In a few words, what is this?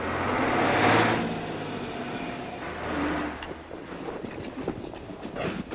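bus engine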